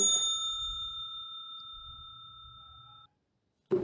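A single bell-like ding: one bright ring that fades over about three seconds and then cuts off abruptly.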